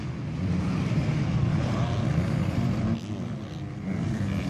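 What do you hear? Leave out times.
Off-road motocross bike engines running hard on a dirt track, their pitch rising and falling with the throttle as riders pass.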